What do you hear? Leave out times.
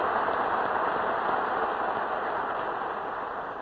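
Large audience applauding in a big hall, a dense even clapping that slowly fades.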